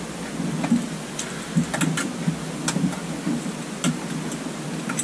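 Light, irregular clicking of a metal shower hose and its threaded coupling nut as it is screwed onto the fitting by hand, with several separate clicks spread over a few seconds.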